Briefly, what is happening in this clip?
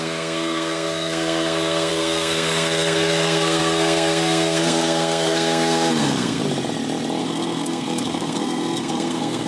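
Small petrol engine of a walk-behind cultivator (power tiller) running steadily and growing louder.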